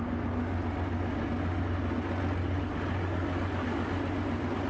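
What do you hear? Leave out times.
Narrow-gauge diesel locomotive running steadily close by: a deep, even engine drone with the rumble of the moving train around it.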